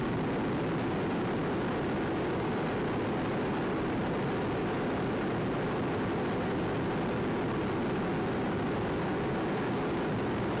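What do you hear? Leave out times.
Space Launch System five-segment solid rocket booster firing in a static test, a loud, steady rushing roar of rocket exhaust.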